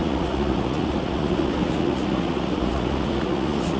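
Steady cabin noise inside an Airbus A320 taxiing on the ground: the engines' even low drone mixed with the rumble of the rolling wheels.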